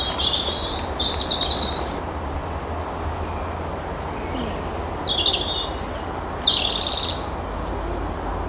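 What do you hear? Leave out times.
A songbird singing in three bouts of quick high chirping phrases.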